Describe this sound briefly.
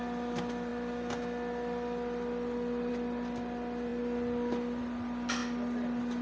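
Steady machine hum in a woodworking shop, a single pitched drone that holds throughout.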